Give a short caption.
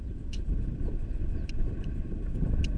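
Airflow buffeting the camera microphone of a tandem paraglider in flight: a steady, loud, low rumble of rushing wind.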